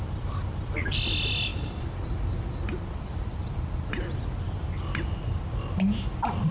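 Male American bittern making three short, loud gulping clicks in quick succession from about five and a half seconds in, as it fills its esophagus with air ahead of its pump-er-lunk call. Before them, small birds chirp faintly, with a brief buzz about a second in.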